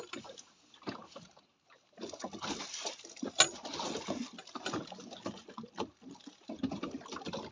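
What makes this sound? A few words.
water against hull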